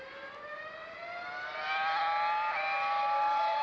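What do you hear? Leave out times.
Formula 1 car engine at high revs, its pitch climbing and falling with sudden drops at gear changes.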